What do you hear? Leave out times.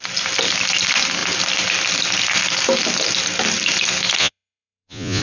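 Sliced shallots and garlic sizzling and crackling as they fry in hot oil in a non-stick pan.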